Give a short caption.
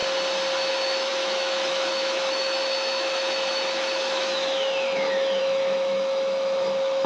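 Handheld electric paddle mixer running steadily in a bucket of self-leveling floor compound.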